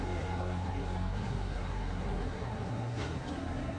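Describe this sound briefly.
Steady low drone of a trawler's deck machinery running.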